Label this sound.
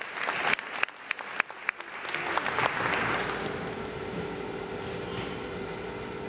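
applause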